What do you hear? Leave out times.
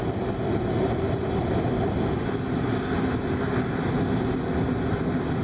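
Steady running noise of a Hokuriku Shinkansen train at speed, heard from inside the passenger cabin.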